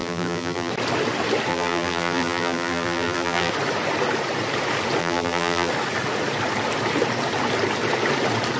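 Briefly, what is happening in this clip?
Shallow rocky forest stream flowing with a steady rushing babble.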